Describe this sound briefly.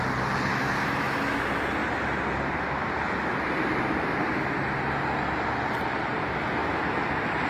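Steady highway traffic noise: a continuous rush of cars and trucks on the road, with the low hum of their engines shifting now and then.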